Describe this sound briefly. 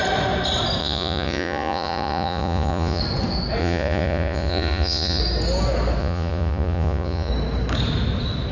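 A basketball being dribbled on a hardwood gym court during a game, with indistinct shouts and chatter from players and spectators echoing around the large gymnasium.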